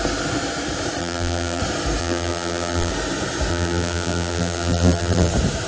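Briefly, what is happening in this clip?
Small gas turbine, an aircraft APU fitted in an electric car, running with a steady high jet whine.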